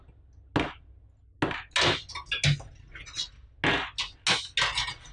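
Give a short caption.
PC power-supply cables being handled.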